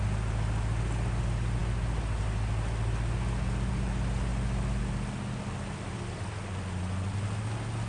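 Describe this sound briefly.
Vehicle engine running with a steady drone.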